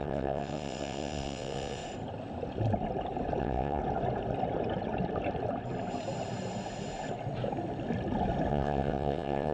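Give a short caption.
A scuba diver breathing through a regulator underwater.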